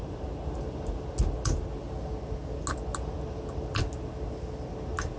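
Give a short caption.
Sharp clicks and knocks of parts and tools being handled on a workbench during work on an alternator, about five louder knocks spread irregularly among fainter clicks, over a steady low hum.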